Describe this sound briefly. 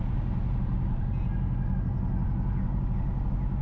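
A car driving along a road: steady engine hum and tyre rumble.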